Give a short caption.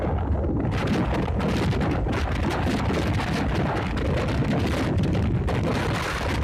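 Strong storm wind buffeting the microphone: a loud, low rumbling roar that surges and eases in gusts.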